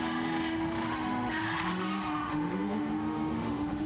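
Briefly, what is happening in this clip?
Drift cars sliding in tandem, their engines revving up and down over and over over a steady hiss of spinning, skidding tyres.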